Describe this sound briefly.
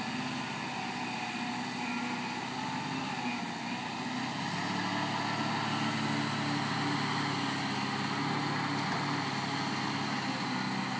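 Caterpillar 245 hydraulic excavator's diesel engine running steadily while it digs, its note shifting a little as the hydraulics take the load of the boom and bucket.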